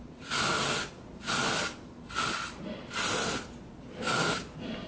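Aerosol hairspray can sprayed in five short hissing bursts, each about half a second long, with brief pauses between them.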